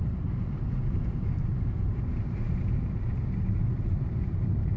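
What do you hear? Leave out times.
Car driving on a paved road.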